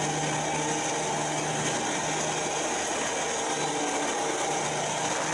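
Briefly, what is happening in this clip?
Electric trailer winch running steadily under load, pulling a street-stock race car up onto the trailer on its strap.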